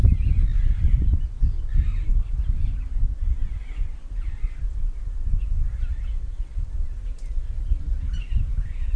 Namibia - Okavango - Ngepi Camp - Okavango birds
birds in the Okavango region, by the river shore in the Ngepi Camp.